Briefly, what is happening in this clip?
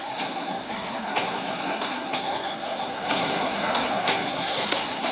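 Fully automatic wire mesh welding machine running.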